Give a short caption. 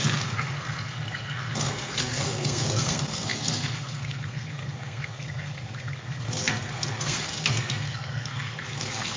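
Tap water running into a stainless-steel sink, with irregular surges of splashing as a young chimpanzee's hand breaks the stream.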